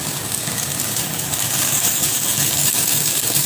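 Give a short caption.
Butter sizzling as it is spread with a spoon over a whole marinated chicken roasting on a wire rack over an open gas flame.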